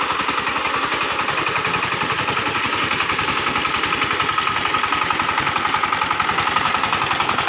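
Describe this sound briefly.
SIFANG 20-horsepower power tiller's single-cylinder diesel engine running steadily under load as it puddles a flooded paddy field, with a fast, even beat.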